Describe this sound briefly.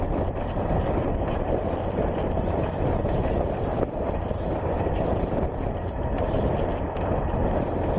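Side-by-side UTV engine running with a steady low drone while driving up a rocky dirt trail, with constant rumble from the tyres and chassis over the stones.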